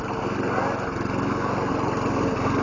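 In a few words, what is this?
engine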